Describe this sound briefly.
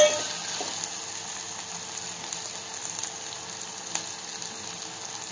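Small onions, green chillies and spice paste sizzling in oil in a stainless steel pot.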